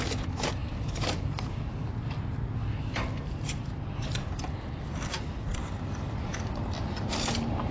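Irregular sharp clicks and light metallic rattles from a Schwinn mountain bike being handled, its pedal, crank and chain moved by hand, over a steady low noise.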